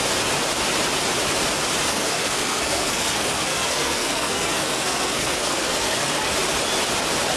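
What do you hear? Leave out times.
Steady roar of rushing water from Rancheria Falls, an even, unbroken hiss that holds level throughout.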